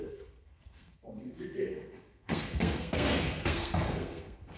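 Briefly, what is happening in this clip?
Boxing-gloved punches smacking into leather focus mitts in quick combinations of two to four strikes, with short pauses between the combinations. Each strike echoes in a large hall.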